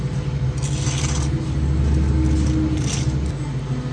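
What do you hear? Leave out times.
Steady low hum of cafe machinery with scattered clicks and light clatter from work at the counter.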